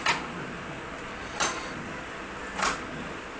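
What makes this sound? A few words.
clicks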